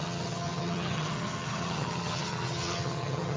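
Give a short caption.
Engine of a lifted Dodge Ram mud truck running under load through a mud pit.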